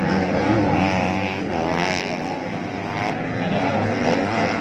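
Several motocross dirt bikes revving together on the track, their engine pitches rising and falling and overlapping.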